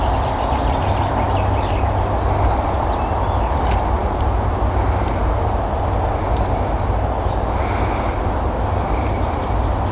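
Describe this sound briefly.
Open-field ambience: a steady low wind rumble on the microphone, with birds giving scattered short high chirps and trills.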